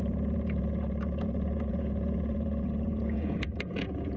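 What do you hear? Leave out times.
Jon boat's motor running steadily under way, with water splashing and dripping against the waterline camera.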